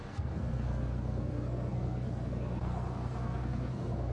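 Motorboat engine running steadily with a low, even hum, over a haze of water and wind noise. The engine sound comes in abruptly about half a second in.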